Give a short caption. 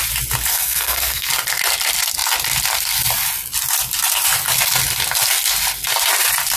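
Crinkling of a thin plastic bag being squeezed and shaken as small beads spill from it into a glass dish.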